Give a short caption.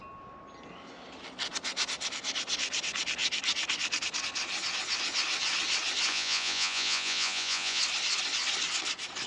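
Sandpaper rubbed by hand over gel coat repair patches on a fibreglass boat hull, in fast, continuous scrubbing strokes, smoothing the filled spots flush.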